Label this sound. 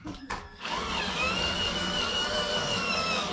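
cordless drill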